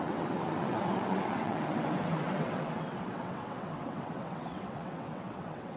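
Steady outdoor rushing noise that swells over the first couple of seconds and then eases off, with a few faint, short bird chirps.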